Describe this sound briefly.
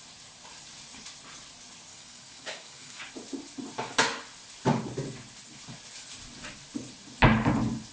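Kitchen clatter.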